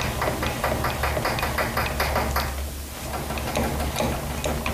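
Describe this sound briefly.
Metal lathe carriage being cranked along the bed by its handwheel.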